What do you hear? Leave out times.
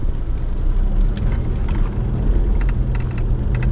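4x4 vehicle driving on a rough off-road track: steady low engine and road rumble, with scattered knocks and rattles.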